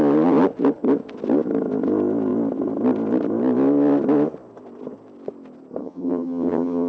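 Sherco enduro motorcycle engine revving up and down over a rough dirt trail, with clattering knocks from the bike. Past the middle it eases off for a second or two, then picks up again near the end.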